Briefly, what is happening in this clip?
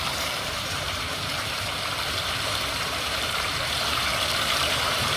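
Small garden-pond fountain splashing, its jets of spray falling onto the water.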